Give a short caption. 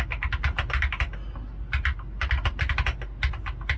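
Steady typing on a modded Keychron K6 mechanical keyboard with Feker Matcha switches and Akko Wave ASA keycaps, its case dampened with a silicone pour and PE foam: a dense run of keystrokes broken by a few short pauses.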